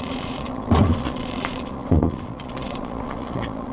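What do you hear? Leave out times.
Outboard motor running steadily at trolling speed, with knocks on the aluminium boat: a lighter one early on.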